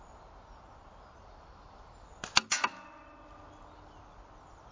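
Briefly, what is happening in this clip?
A catapult shot hits a metal disc target and knocks it off its post.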